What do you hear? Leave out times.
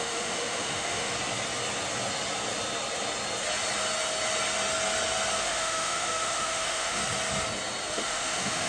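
Hoover portable carpet and upholstery cleaner running, its motor sucking water back out of a fabric chair seat through the hand nozzle.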